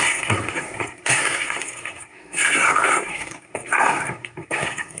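Spatula stirring and scraping a thick curry masala with chicken and potato pieces around a metal cooking pan, with a few clinks of the spatula against the pan. The stirring breaks off briefly several times.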